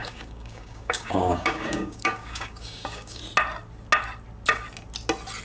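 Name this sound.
spoon scraping bowl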